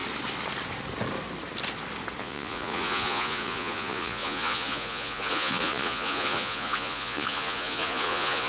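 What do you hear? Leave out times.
Water splashing and sloshing around a wading Bornean pygmy elephant, over a steady low rumble.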